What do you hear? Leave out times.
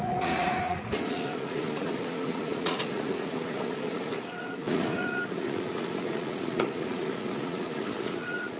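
A steady machine hum with steady whining tones, and a few sharp knocks of sheet metal as a truck bedside panel hanging from a hoist is handled into place.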